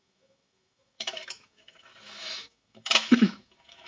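Light handling noises as foamiran foam petals are handled and heated on a clothes iron: a few soft clicks, a brief rustle, and a louder cluster of knocks about three seconds in.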